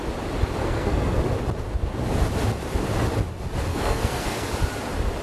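Sea waves crashing into a rocky cliff inlet and washing back out, the surf noise swelling twice with a short dip between. Wind buffets the microphone.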